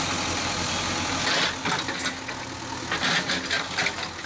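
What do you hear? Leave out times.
JCB 3DX backhoe loader's diesel engine running steadily close by.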